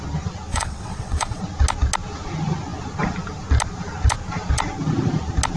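Computer mouse button clicking: about eight faint, sharp clicks at irregular spacing, two of them in quick succession about two seconds in.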